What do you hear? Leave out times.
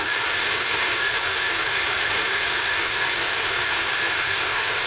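Small electric blade grinder running steadily, its motor and blades grinding whole wheat berries into flour.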